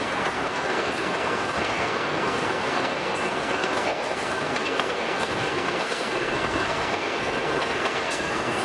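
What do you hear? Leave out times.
Tank cars of a crude-oil train rolling past, a steady noise of steel wheels on rail with clickety-clack and a faint steady high whine.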